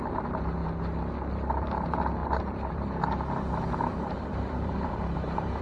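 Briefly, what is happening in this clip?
Small Honda 2 hp four-stroke outboard motor running steadily, pushing a small boat along under way.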